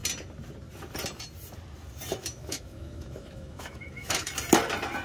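Wooden-framed wire crate being handled and closed: scattered knocks and light rattles of the frame and mesh, the loudest cluster near the end.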